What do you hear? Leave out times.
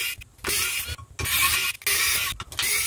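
Wowstick electric precision screwdriver running in a string of short bursts with brief pauses between them, a small motor whine, as it undoes the screws of a resin 3D printer's vat frame.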